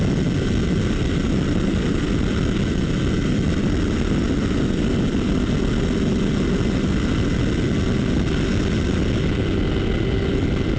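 Sport motorcycle running flat out in sixth gear at about 245–250 km/h: a steady engine note under heavy, even wind rush.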